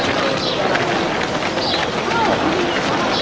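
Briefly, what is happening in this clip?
A crowd of people on the move: many footsteps over a steady murmur of overlapping voices.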